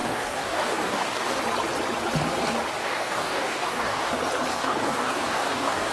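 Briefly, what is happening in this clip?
Steady rush of flowing stream water.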